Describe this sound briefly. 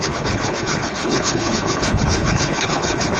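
A metal screwdriver tip rubbing and scraping along the freshly glued fabric spider of a loudspeaker, pressing it down so the glue bonds. It makes a steady, rapid, even scratching.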